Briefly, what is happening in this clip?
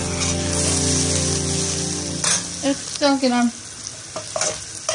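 Rice and orzo sizzling as they fry in a stainless steel pot, stirred and scraped with a metal ladle. This is the stage of toasting the grains in fat for pilaf.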